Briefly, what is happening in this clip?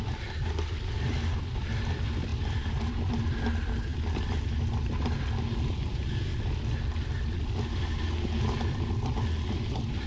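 Wind buffeting the microphone of a camera mounted on a bicycle riding a dirt trail, mixed with the rumble and rattle of the bike over the ground.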